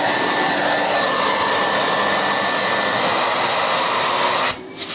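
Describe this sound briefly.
Numatic Henry vacuum cleaner running, a steady motor hum under loud rushing air as it sucks strips of toilet paper up its hose; the sound dips briefly several times.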